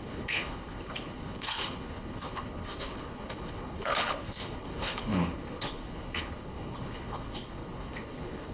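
King crab leg shells cracking and snapping as they are broken apart by hand, a scatter of short sharp cracks with the loudest about two and four seconds in, thinning out over the last few seconds.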